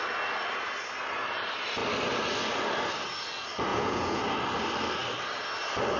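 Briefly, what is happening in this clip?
Fire-truck show vehicle running loud and steady as it sets a car on fire.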